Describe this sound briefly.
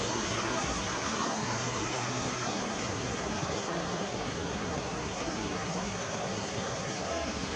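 Steady wind noise rushing across the microphone, with uneven low rumble and no distinct events.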